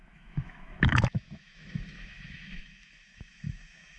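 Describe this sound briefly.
Muffled underwater sound picked up through a camera housing: water moving and gurgling around a swimming diver, with a string of dull knocks.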